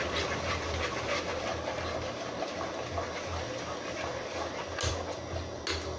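A ladle stirring thick melted soap mixture in a pot, with soft scraping and small clicks against the pot, and two sharper knocks near the end.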